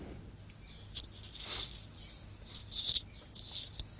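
Computer keyboard typing: a few short clattering runs of keystrokes with brief pauses between them.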